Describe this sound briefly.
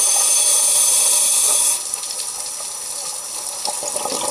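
Underwater sound picked up by a camera filming on a reef: a crackling, bubbling water noise.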